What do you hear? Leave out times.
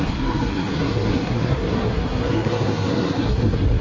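Fendt 820 Vario TMS tractor running under steady load while driving a Dragone flail mulcher through standing cover crop, with a steady whine over the engine.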